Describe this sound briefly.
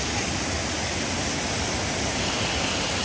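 Small creek waterfall pouring over a rock ledge, heard close up: a steady rush of water.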